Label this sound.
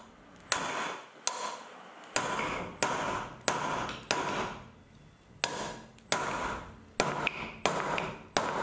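hammer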